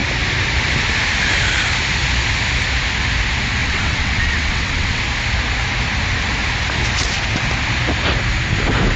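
Steady outdoor background hiss, with a few faint clicks in the second half.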